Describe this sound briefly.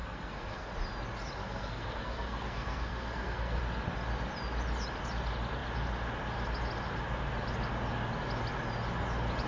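A CrossCountry Voyager diesel multiple unit approaching slowly.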